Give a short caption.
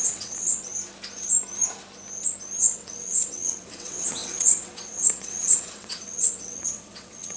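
Nestling canary begging for food.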